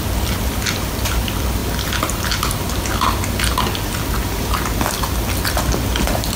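Shiba Inu chewing dry kibble: a scatter of faint, irregular crunches, most of them between about two and six seconds in.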